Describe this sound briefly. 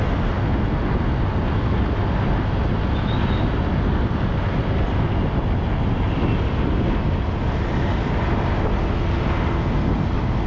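Steady wind rumble on the microphone of a moving bike, with road and passing-traffic noise.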